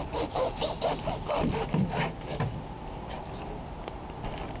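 A large kitchen knife sawing back and forth through the tough top of a pineapple, about four rasping strokes a second, loudest about two seconds in and stopping shortly after.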